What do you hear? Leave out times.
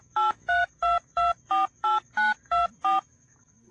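Touch-tone telephone dialing.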